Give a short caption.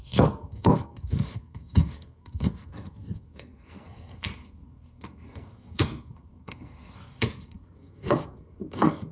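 Chef's knife chopping on a hinoki wood cutting board.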